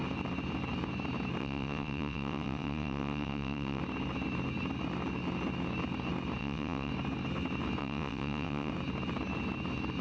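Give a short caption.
Quadcopter's electric motors and propellers running steadily in flight, heard from a camera mounted on the craft: a loud, constant whir with a steady high whine over it.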